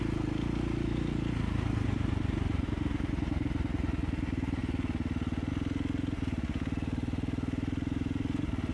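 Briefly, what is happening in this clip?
Dirt bike engine running as it is ridden.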